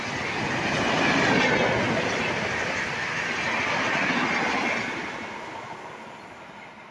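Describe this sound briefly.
Jodhpur Express passenger train running through the station at under 70 km/h. The rumble and clatter of the coaches passing close by swell and ease several times.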